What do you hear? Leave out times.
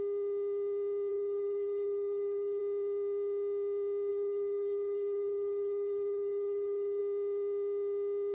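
Steady 420 Hz television test tone, the reference tone broadcast with color bars after a TV station's sign-off.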